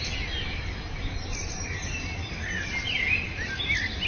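Several birds chirping and calling over a steady low rumble of outdoor background noise; it all cuts off suddenly near the end.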